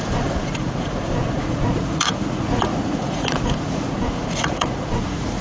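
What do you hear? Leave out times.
Scattered sharp clicks and knocks from the metal parts of an 1890s Victorian sewing machine being handled at the needle and presser foot, with no steady stitching rhythm.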